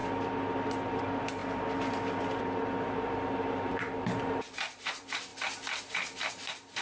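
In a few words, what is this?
cooking pan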